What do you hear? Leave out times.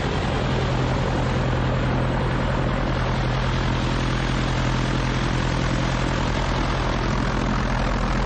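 Cessna 175's piston engine and propeller running on a ground run.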